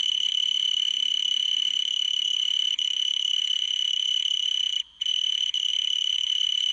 Cicadas with strong sound, after the rain, in park. Recorded with Zoom H5 (MHS6 - XY stereo head).
Área Metropolitana de Lisboa, Portugal